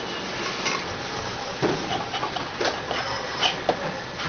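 Wooden pestle grinding and stirring in a ceramic mortar bowl, with several sharp knocks against the bowl over a steady kitchen hiss.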